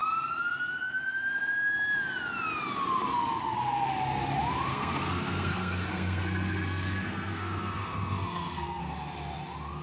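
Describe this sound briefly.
Fire engine siren on a slow wail.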